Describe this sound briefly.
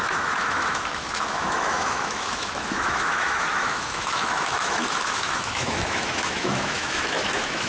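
Meltwater dripping from ice-glazed trees and icicles as the ice thaws: a steady rain-like patter with many scattered sharp ticks of single drops.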